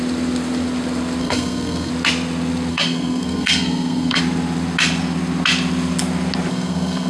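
A series of about eight sharp clicks, roughly one every two-thirds of a second, the last one fainter, over a steady low hum.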